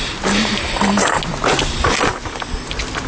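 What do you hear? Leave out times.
Black plastic trash bag rustling and crinkling as it is carried, in irregular bursts, with footsteps along the way.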